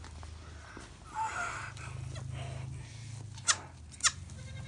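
Myotonic goats, a doe with her newborn kid just after kidding, giving two short, sharp calls about half a second apart some three and a half seconds in, after a brief rustle in the straw.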